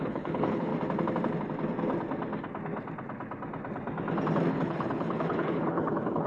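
Single-cylinder diesel engine of an Alfa Plus three-wheeler cargo auto-rickshaw running with a fast, even clatter. It gets a little louder about half a second in and again past the midpoint.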